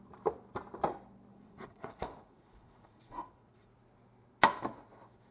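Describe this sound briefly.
Scattered light knocks, taps and rustles of kitchen handling.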